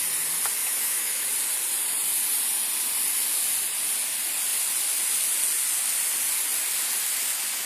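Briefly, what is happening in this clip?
The Cascada Spumoasă waterfall pouring down rock ledges: a steady, even rush of falling water.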